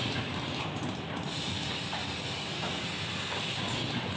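Automatic box assembling machine running: a steady mechanical clatter with light clicks and a high hiss that drops out briefly twice, about half a second in and near the end.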